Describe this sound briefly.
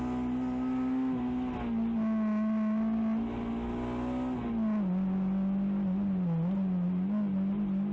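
Honda Integra DC2's B18C2 four-cylinder engine with a B16A2 head, heard from inside the cabin, running loud and steady under way.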